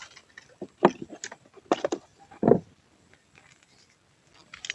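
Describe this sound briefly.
Irregular clicks, taps and rustles of handling in a small wooden boat.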